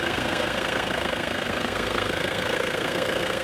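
A vehicle engine idling steadily under street background noise, fading out near the end.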